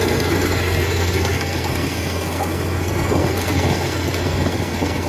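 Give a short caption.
Kubota DC-105X rice combine harvester running steadily as it cuts and threshes, a continuous low diesel drone with the clatter of its header and threshing gear over it.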